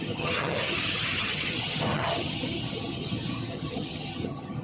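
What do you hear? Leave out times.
Woodchips pouring out of an opened crane grab bucket into a hopper.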